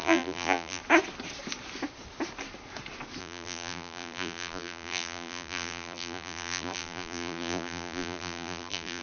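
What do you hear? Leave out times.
A litter of newborn puppies nursing, with many small wet suckling clicks and smacks.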